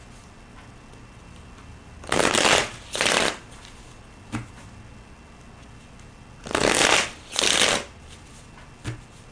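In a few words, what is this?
playing cards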